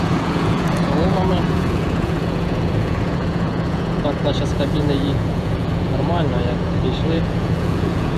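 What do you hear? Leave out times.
Tractor engine droning steadily inside the cab.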